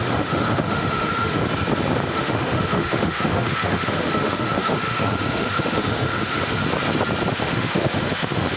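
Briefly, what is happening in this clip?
CNC pipe profiling machine's cutting torch burning a profile cut into a rotating steel pipe: a steady, loud hiss with a faint thin high whine.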